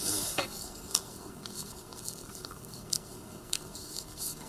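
Eating sounds: scattered soft clicks and smacks of chewing, with fingers picking food off a plate.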